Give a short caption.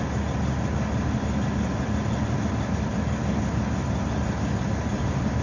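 Semi truck's diesel engine idling steadily, heard from inside the cab as a constant low rumble.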